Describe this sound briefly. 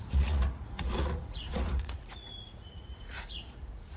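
A trowel scooping wet clay from a plastic tub and slapping and scraping it onto the rim of a metal tandoor lid to seal it.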